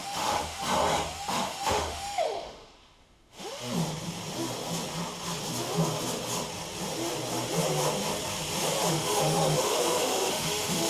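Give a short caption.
Small air-powered grinder with an abrasive disc, triggered in about five short bursts that spin up and wind down in pitch.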